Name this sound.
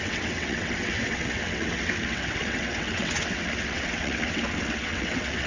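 ambient noise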